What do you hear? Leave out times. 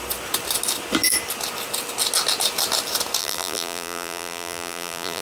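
A fork raking and scraping strands of cooked spaghetti squash out of its rind: a fast run of fine, scratchy clicks.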